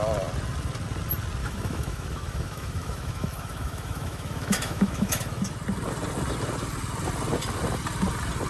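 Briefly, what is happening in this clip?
Small engine running steadily as it tows a trailer loaded with banana suckers over a rough dirt track, with a few short knocks during the ride.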